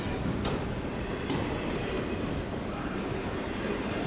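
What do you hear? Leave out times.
Double-stack intermodal freight train's loaded well cars rolling past close by: a steady rumble of steel wheels on rail, with faint high wheel squeal over it.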